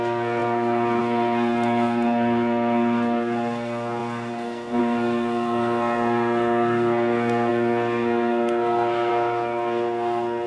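Ship's horn blasting in long, steady, low tones, with a short break about four and a half seconds in, fading out near the end.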